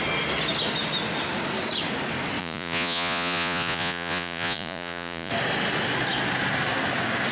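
A bird repeating a short, high, falling chirp about every second and a half, over the steady background noise of a town street.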